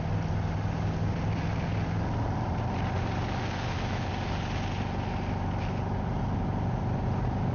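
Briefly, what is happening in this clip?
Correct Craft motorboat's engine running steadily at speed, a steady drone over the rush of water.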